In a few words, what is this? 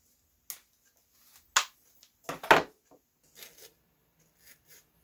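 hand saw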